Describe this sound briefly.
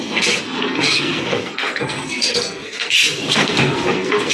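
Old Ruston stationary oil engine with a heavy flywheel turning over while being started, giving a steady metallic clinking and clatter.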